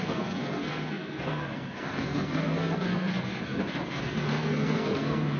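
Road traffic at low speed: a steady engine hum whose pitch wavers slightly, from the Honda scooter and the cargo truck just ahead, over road and wind noise.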